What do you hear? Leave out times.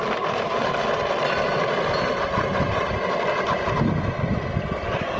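Radio-controlled model tugboat's engine running steadily as the boat cruises.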